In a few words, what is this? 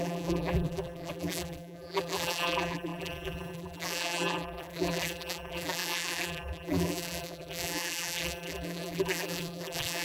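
sponge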